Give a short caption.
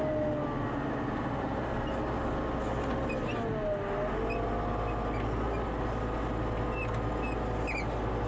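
Diesel engine of a loader running steadily, heard from inside the cab, its speed dropping and picking back up several times as the machine works.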